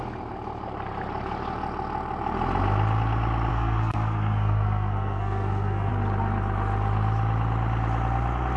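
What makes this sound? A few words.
engine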